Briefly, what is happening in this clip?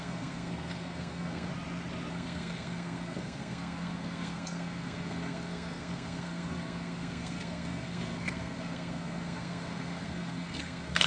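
A steady low hum throughout, with a few light clicks of wooden chopsticks against a ceramic noodle bowl.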